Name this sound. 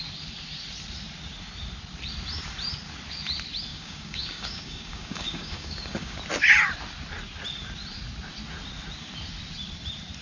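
cat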